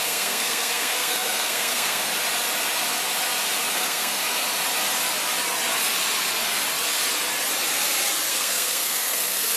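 Gas welding torch flame hissing steadily while it preheats the work for bronze brazing.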